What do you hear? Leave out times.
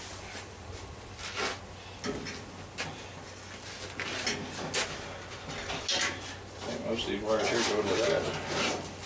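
Scattered light clicks and taps of hands and tools handling a furnace's sheet-metal cabinet.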